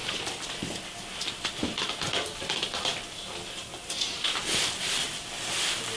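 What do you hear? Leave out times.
LP record sleeves being flipped through in a shop bin.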